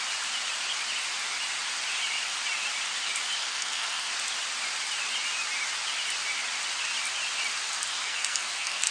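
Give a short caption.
Steady rain falling on forest foliage, with scattered sharp drop ticks. A high, wavering animal chorus swells and fades in the background.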